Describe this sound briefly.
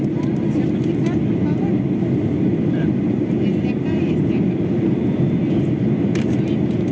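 Jet airliner cabin noise during the descent to land: the engines and the air rushing past the fuselage make a steady, low, unchanging drone.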